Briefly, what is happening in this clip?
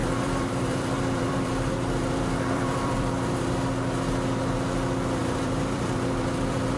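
Router with an upcut spiral bit running steadily at speed while flush-trimming plywood, a steady whine over a broad hiss.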